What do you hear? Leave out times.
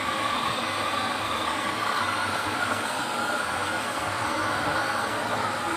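Gas stove burner running steadily under a plate-iron wok that is being heat-seasoned.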